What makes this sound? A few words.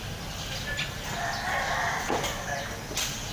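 animal call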